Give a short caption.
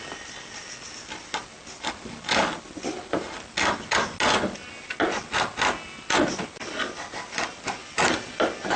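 Drawknife (pull knife) shaving a pallet-wood paddle shaft: a run of short, irregular scraping strokes as the blade peels off curls of wood.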